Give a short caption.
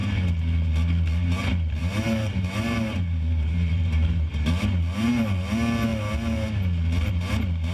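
Off-road buggy engine running under load on a rough dirt trail, its revs repeatedly rising and falling, with knocks and rattles from the open frame over the bumps.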